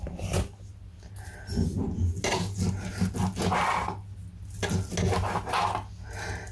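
Knife cutting raw pork into small cubes on a cutting board: faint, irregular knocks and scrapes of the blade.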